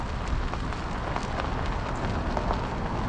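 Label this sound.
car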